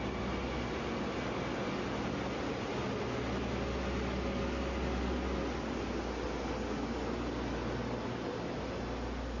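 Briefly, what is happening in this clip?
KTM diesel multiple unit moving along a station platform.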